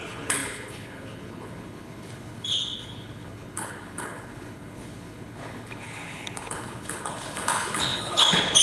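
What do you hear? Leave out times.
Table tennis ball striking bats and the table: sharp clicks, some with a short high ping.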